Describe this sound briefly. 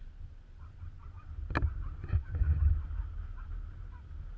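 Scattered waterfowl calls over a steady low rumble of wind on the microphone.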